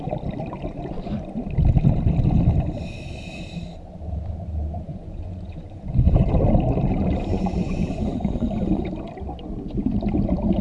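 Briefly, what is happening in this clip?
Scuba diver breathing through a regulator underwater.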